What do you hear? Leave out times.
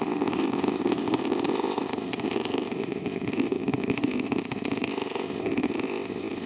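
50cc two-stroke gasoline engine of a large-scale radio-controlled CAP 232 model plane, spinning a 20x8 propeller.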